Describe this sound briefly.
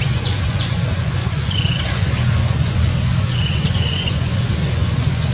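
Outdoor ambience with a steady low hum.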